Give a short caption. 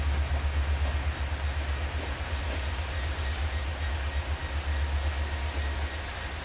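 Steady, slightly pulsing low rumble of an idling train engine, under an even hiss of rain.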